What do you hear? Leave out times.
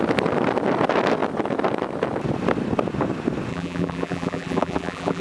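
Wind buffeting the microphone of a camera on a moving road vehicle, a loud rushing rumble with crackling gusts over road noise.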